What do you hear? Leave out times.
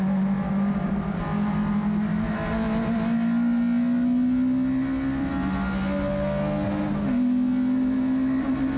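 Citroen Saxo race car's 1.4-litre four-cylinder engine heard from inside the stripped cabin, running loud under racing load, its pitch climbing and dropping again and again.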